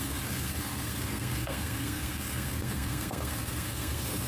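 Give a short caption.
Pork ribs sizzling and bubbling in a non-stick frying pan while being stirred with a wooden spatula, with small scrapes and clicks.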